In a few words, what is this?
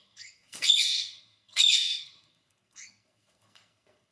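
bird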